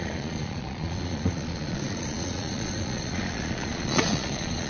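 UD Quester truck's diesel engine running steadily, heard from inside the cab, under an even hiss. A short knock sounds about four seconds in.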